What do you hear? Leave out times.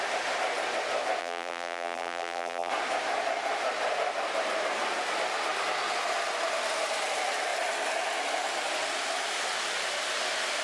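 Lionel O-gauge model of a Norfolk & Western J-class 4-8-4 steam locomotive pulling streamliner passenger cars on three-rail track: a steady whir and rumble of motor and wheels.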